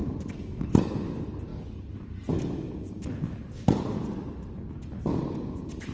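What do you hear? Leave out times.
Tennis rally on an indoor hard court.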